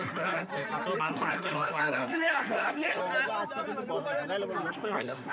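Several people talking at once, voices overlapping in a loud, steady chatter.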